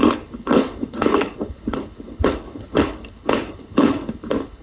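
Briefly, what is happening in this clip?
Close-up crunching and chewing of a lump of chalk.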